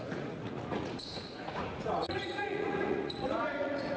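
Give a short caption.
Men's voices calling out in a gymnasium, with a basketball bouncing on the court floor.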